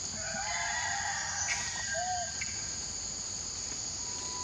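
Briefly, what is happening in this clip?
Forest ambience: a steady high-pitched insect drone.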